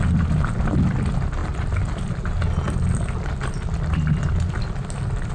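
Chicken curry with coconut milk bubbling and popping steadily in a wok on the stove, over a steady low hum.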